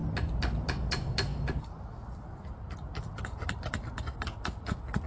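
Wood campfire crackling with sharp pops over a low rumble. About two seconds in this gives way to quieter, irregular ticks and scrapes of a knife carving a wooden spoon.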